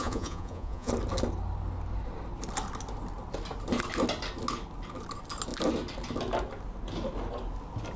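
Scattered small clicks and rustles of hands unplugging and pulling away the spare lead wires and plastic connectors from a xenon H1 bulb's base.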